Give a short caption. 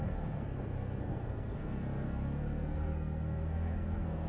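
ATV engine running under way, its pitch rising and falling again and again as the throttle and gears change.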